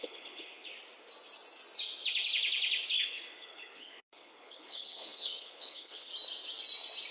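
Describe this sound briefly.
A songbird singing in phrases.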